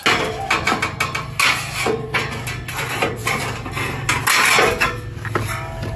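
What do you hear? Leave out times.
Steel band-saw blade being handled and fitted around the iron wheels of a horizontal band sawmill: scattered metallic clanks, rattles and knocks with some thin ringing.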